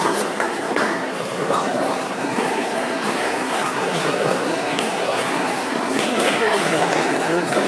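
Busy table tennis hall: a steady murmur of distant voices with the sharp clicks of ping-pong balls off bats and tables nearby, a few clustered about half a second in.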